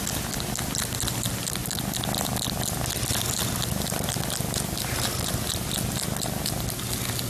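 Kitten purring faintly and steadily, with a rapid run of soft, wet clicks as it suckles and chews on a blanket.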